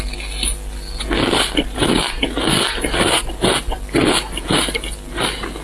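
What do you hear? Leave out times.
Close-miked chewing of a mouthful of powdery shaved ice with purple ice crystals.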